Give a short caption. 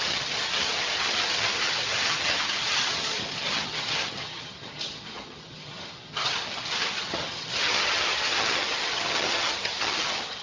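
Plastic packaging film crinkling and rustling as a dog bed is pulled out of its wrapping and the plastic is crumpled by hand.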